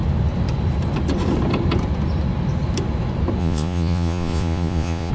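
Steady low background rumble with a few faint clicks of wiring and a multimeter test lead being handled.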